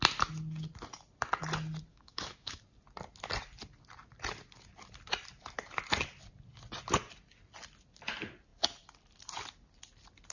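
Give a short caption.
Glossy slime pulled from a plastic compartment tray and squeezed and stretched by hand.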